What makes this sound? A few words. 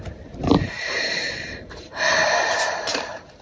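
breathing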